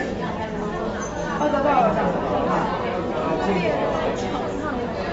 Da'an District, Taipei - Eslite Bookstore
信義區, 台北市 (Taipei City), 中華民國, 13 July